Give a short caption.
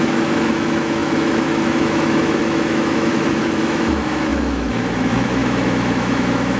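Yanmar 3TNV84 three-cylinder diesel engine of a John Deere 3225C mower running.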